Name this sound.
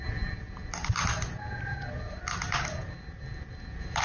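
razor blade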